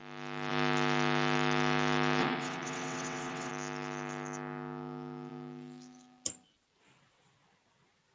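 Steady electrical hum with a buzzy, many-overtone edge, picked up through a call participant's microphone. It swells in over about a second, then slowly fades out, and ends with a single sharp click.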